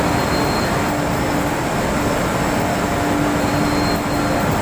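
Cotton-waste recycling machinery running: blowers and a chute feeder moving cotton fibre through metal ducts make a dense, steady noise with a constant hum.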